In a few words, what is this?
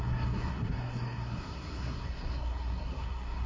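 vehicle door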